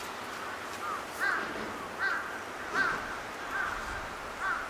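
A bird calling over and over: about six short, arched calls, roughly one a second, over steady background noise.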